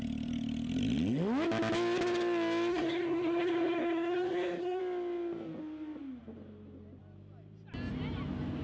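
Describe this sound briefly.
Sports car engines accelerating one after another, with cuts between them.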